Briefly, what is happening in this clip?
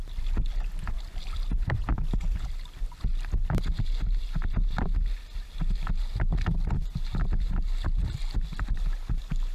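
Wind rumbling and buffeting on an action camera's microphone aboard a moving sea kayak, with irregular splashing of water against the boat.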